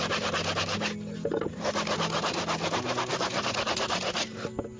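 Hand sanding of a wooden board with a sanding sponge: quick back-and-forth scraping strokes, about five a second. They pause briefly about a second in, where there is a sharp knock, and stop near the end. Near the end a few sharp clicks sound as wooden pieces are set down on a box.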